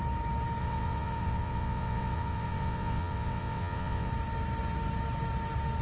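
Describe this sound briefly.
Airbus AS350 helicopter heard from inside its cabin while sitting on the ground with the rotor turning: a steady low rotor and engine rumble. Over it.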